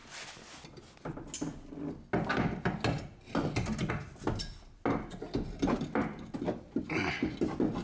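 Irregular clunks, knocks and scraping of a new rear strut-and-coil-spring assembly being jimmied up into place in the rear wheel well of a 2008 Toyota Highlander. The knocking starts about a second in and comes thickest around the middle.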